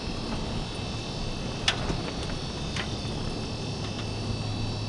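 Steady hiss with a low rumble, broken by two sharp clicks about two and three seconds in; a low hum comes in near the end.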